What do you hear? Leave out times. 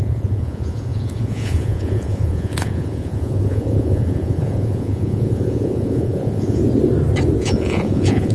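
Wind buffeting an outdoor microphone as a steady low rumble.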